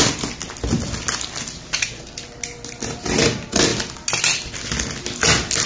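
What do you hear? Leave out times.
Cardboard wrapped in brown packing tape being torn open by hand.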